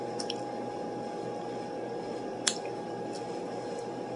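Steady room noise from running equipment: a low hum and hiss with a thin steady whine, broken by a few faint clicks, one sharper about two and a half seconds in.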